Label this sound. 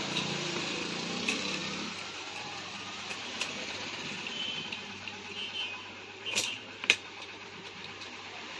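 saw chain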